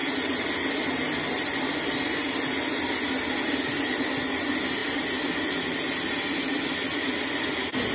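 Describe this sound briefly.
Sink tap running steadily, a constant rush of water while a face is washed.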